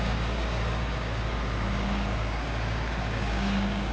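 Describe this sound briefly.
Mahindra Arjun tractor's diesel engine running steadily with a low rhythmic throb as it pulls a heavily loaded PTO-driven trolley.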